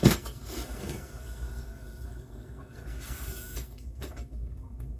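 Watery noise of a basement sump pump running in the background, with a sharp click of a small tool on metal about a quarter second in and another a little after four seconds.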